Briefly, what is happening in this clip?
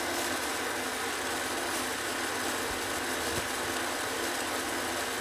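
Claxton Rapier hydraulic bandsaw rig running, a steady mechanical hum from its hydraulic drive.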